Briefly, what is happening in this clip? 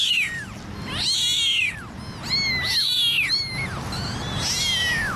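Newborn kittens mewing.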